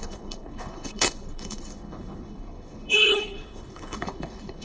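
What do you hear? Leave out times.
Handling of a smartwatch's packaging: a plastic bag rustling and cardboard box parts tapping and sliding, as a run of light clicks and crinkles.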